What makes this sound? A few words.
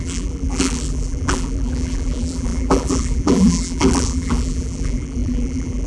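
knocks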